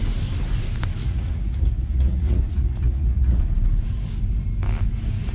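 Steady low rumble of a moving vehicle, with a faint steady hum and a few light clicks.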